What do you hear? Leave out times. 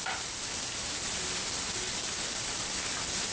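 Steady sizzle of food frying in a pan on a gas stove.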